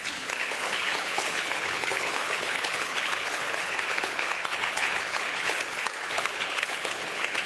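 A crowd of schoolchildren and adults applauding steadily, many hands clapping at once.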